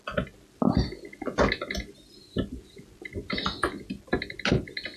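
Adjustable spanner working the seized blade clamp of an Erbauer reciprocating saw: a run of irregular metal clicks and knocks, some with a short ring.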